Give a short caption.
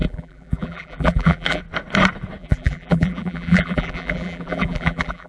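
Handling noise from an action camera being picked up and repositioned: a rapid jumble of knocks, bumps and scraping right against the microphone.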